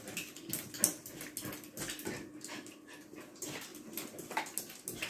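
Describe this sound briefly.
Corgi spinning after its tail on a wooden parquet floor: claws clicking and scrabbling on the wood in quick irregular taps.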